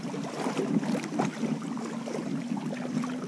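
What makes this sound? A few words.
river water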